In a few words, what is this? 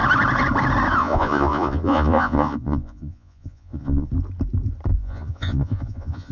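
speargun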